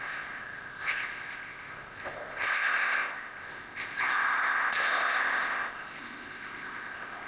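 Hockey skate blades scraping across the ice in a few long strokes, the two loudest starting about two and four seconds in.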